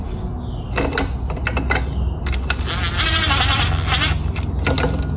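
Metal clinks and taps of long bolts being set through a homemade steel puller plate over a differential pinion, with a cordless drill/driver running in a short burst about three seconds in. A steady low hum sits underneath.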